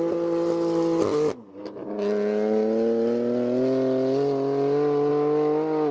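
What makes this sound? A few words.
car engine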